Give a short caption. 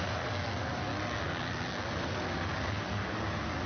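A pack of motocross bikes racing, many engines revving together in a dense, steady wall of sound.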